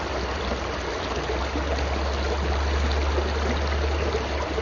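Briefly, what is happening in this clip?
Shallow stream running over rocks, a steady rush and splash of water spilling in small cascades around a boulder.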